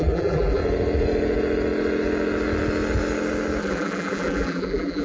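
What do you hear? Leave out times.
Radio-controlled wheel loader working a load of sand.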